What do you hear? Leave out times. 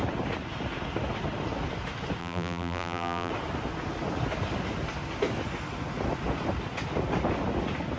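Class 55 Deltic diesel locomotive's two Napier Deltic engines working under power, heard from an open carriage window along with the carriages' wheels clicking over the rail joints.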